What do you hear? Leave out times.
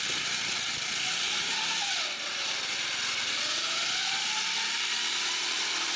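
Small riding lawnmower engine running hard, its pitch rising and falling over and over as the mower is revved, driven fast and popped into wheelies.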